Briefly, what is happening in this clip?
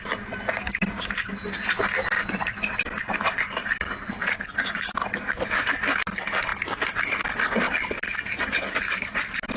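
Close-miked eating by hand: wet chewing and lip-smacking with fingers working through rice and curry, a dense run of irregular clicks and smacks.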